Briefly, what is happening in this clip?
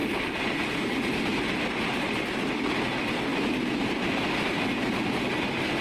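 Diesel-hauled intercity express passenger train passing close at speed.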